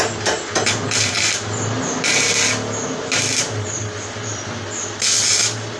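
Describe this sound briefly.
Clicks, rattles and short scrapes from hand work on a metal hanger rod.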